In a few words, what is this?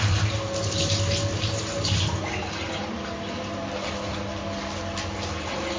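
water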